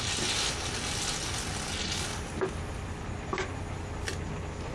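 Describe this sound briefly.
A plastic bubbler bottle and its tube fitting being handled: a series of sharp plastic clicks and knocks.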